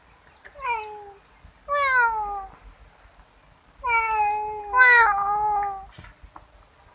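Domestic cat meowing four times, each meow sliding down in pitch; the first is short and softer, and the last two come almost back to back.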